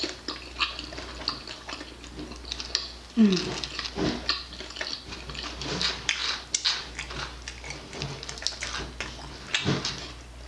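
Close-up chewing and lip-smacking on crispy barbecue chicken wings: many small wet clicks and crunches, with a short falling hum about three and a half seconds in.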